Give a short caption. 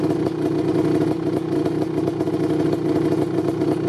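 1988 Kawasaki KX500's 500 cc single-cylinder two-stroke engine idling steadily through an FMF Fatty expansion chamber, with a fast, even pulsing from the exhaust.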